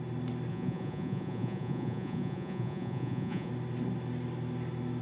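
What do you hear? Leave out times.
Steady mechanical hum, like an electric motor running, with a low tone that pulses at an even rate.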